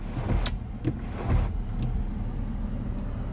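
Power panoramic sunroof of a 2021 VW Atlas opening, its electric motor running steadily as the front glass panel tilts up and slides back, with a sharp click just under half a second in.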